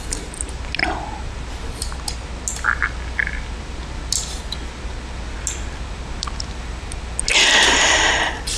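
Scattered faint clicks of a computer mouse as the document is scrolled. A louder burst of noisy hiss lasting about a second comes near the end.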